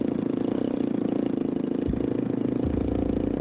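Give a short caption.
Small gasoline engine of a Great Planes U-Can-Do RC plane idling steadily on the ground.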